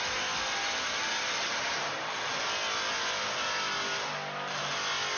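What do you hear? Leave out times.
Mercedes C63 AMG's 6.2-litre V8 running hard on a chassis dyno, loud, through a straight-through exhaust with no silencing.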